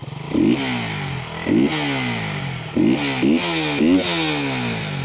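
KTM Duke 200's single-cylinder engine idling with its exhaust, and the throttle blipped about six times. Each time the revs shoot up sharply and fall quickly back to idle.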